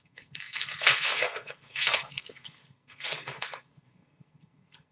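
Foil trading-card pack wrapper being torn open and crinkled by hand, in several crackly bursts that stop about four seconds in, followed by a faint click.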